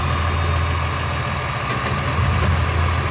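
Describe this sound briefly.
Garbage truck working along the street: its engine runs with repeated surges, with a few short air-brake hisses and a steady high whine.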